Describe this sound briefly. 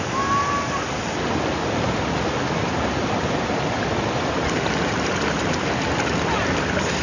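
Shallow mountain creek rushing over rocks.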